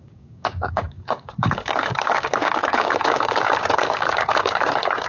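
A small crowd applauds. A few scattered claps come first, then about two seconds in they build to steady clapping, which dies away at the end.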